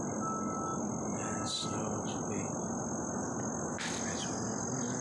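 Insects droning in one steady high-pitched chorus, with a few short sharp sounds about one and a half seconds in, three and a half seconds in and at the end.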